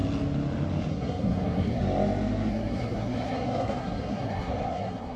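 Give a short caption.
Motorcycle engines passing through a hairpin bend. The first bike accelerates with its engine note climbing.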